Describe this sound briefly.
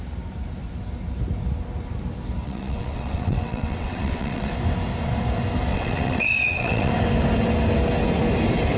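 The SL Gunma train, a steam locomotive with brown passenger coaches and a blue electric locomotive in the consist, approaching and passing with a growing rumble and wheels clattering over the rails.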